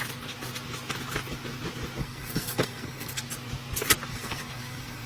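Rustling and crinkling of a sheet of sticker labels being handled, with a few sharp clicks a little past the middle and the loudest about four seconds in. A steady low hum runs underneath.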